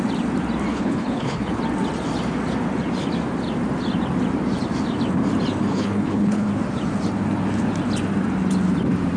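A steady low engine hum, with small birds chirping many times in quick short calls over it.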